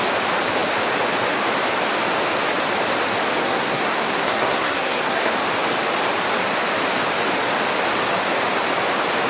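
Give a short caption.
Waterfall and stream water cascading over boulders, a steady, unbroken rush of water.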